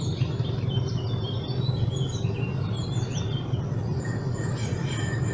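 Birds chirping and singing over a steady low rumble. About three-quarters of the way through, a steady high-pitched whine sets in, the first sound of an approaching train on the line.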